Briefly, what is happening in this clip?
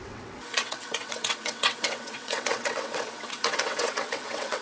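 Handheld battery-powered rotary scrub brush (Dremel Versa Scrub) running with a steady whir and thin whine, its spinning bristles scrubbing and clicking against small wet toy-truck wheels.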